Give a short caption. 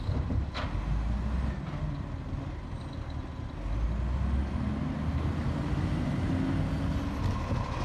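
Acco recycling truck's diesel engine pulling away with a rising pitch.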